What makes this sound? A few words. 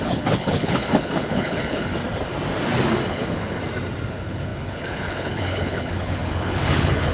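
train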